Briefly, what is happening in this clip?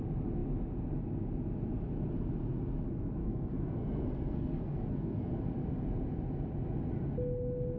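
Steady cabin roar of a Boeing 737 on approach, its CFM56 turbofans and the airflow heard inside the cabin from a window seat over the wing.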